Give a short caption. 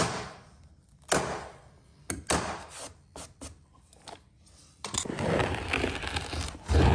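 An electric staple gun fastening a carpet stair runner.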